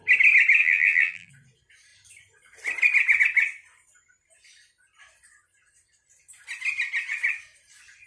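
Yellow-vented bulbul (trucukan) singing three short phrases, each a rapid run of about nine notes a second lasting about a second. The phrases come at the start, about two and a half seconds in and about six and a half seconds in, and a fourth begins at the very end.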